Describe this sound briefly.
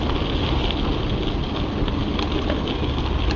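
Wind buffeting the microphone and tyre rumble from a mountain bike being ridden, a steady noisy rush with a few faint ticks.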